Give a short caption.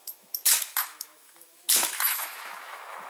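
Suppressed Ruger 10/22 Takedown .22 rimfire rifle firing a string of shots.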